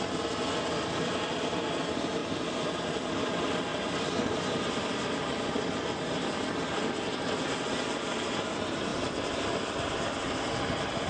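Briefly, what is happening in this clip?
Gas blowtorch wand burning with a steady rushing hiss as it singes an animal head.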